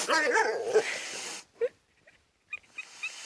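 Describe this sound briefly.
A cat's hoarse, cough-like calls.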